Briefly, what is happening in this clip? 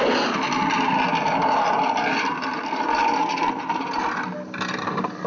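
Rough, uneven scraping of hand-held street-marking tools and a rolling disc dragged over asphalt.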